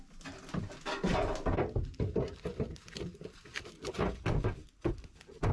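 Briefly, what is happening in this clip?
Hammer driving nails through a sheet-metal plate into a log wall: scattered knocks and handling.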